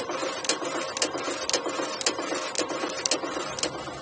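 Morgana FRN5 rotary numbering machine running, heard faintly: an even clicking of about two clicks a second over a low steady hum as sheets feed through and are numbered.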